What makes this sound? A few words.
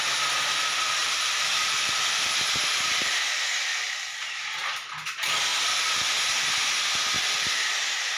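power drill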